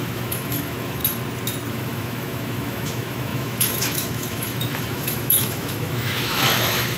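Shetland sheepdog puppy and kitten scuffling on a hardwood floor: faint scattered clicks and light metallic tinkles, and a short breathy rush lasting about a second near the end.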